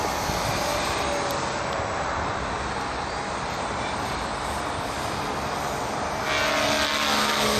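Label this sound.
model helicopter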